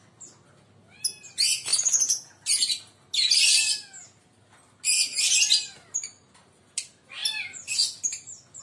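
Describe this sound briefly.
Lovebirds calling.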